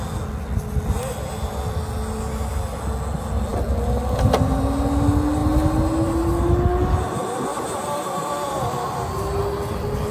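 Scale RC rock crawler's brushless motor and geared drivetrain whining as it crawls over rocks. The whine climbs slowly in pitch from about halfway through, with small wobbles as the throttle changes, over a low rumble. There is one sharp click about halfway.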